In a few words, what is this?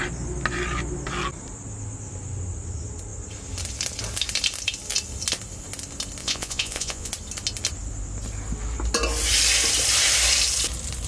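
stirring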